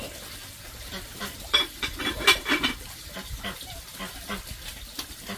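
Farm animals calling repeatedly, with scattered light knocks; the sounds come thickest and loudest about one and a half to two and a half seconds in.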